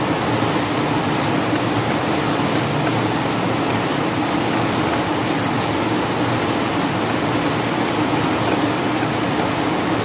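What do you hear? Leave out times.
Steady rain falling, an even, unbroken hiss with no single drops or gusts standing out.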